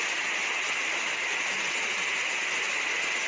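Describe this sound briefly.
A steady, even hiss in the background.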